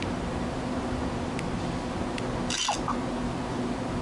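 Camera shutter sound of a Microsoft Kin One phone as a photo is taken, one short burst about three-quarters of the way in. A few faint clicks come before it, over a steady low hum.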